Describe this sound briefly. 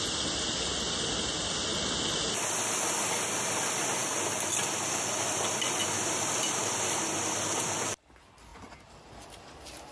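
Hot freshly cast metal bar sizzling on a block of ice: a steady hiss of melting ice and steam, with a few sharp crackles.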